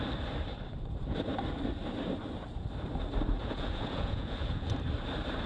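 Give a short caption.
Wind buffeting the microphone and a snowboard sliding and scraping over the snow during a downhill run, a loud, steady rush with no breaks.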